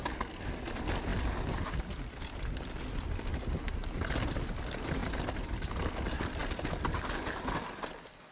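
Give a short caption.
Mountain bike descending a dirt trail at speed: wind buffeting the microphone over tyre noise, with frequent knocks and rattles from the bike over rough ground.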